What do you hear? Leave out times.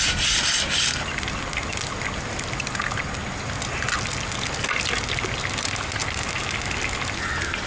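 Eggs frying in oil on a large iron griddle.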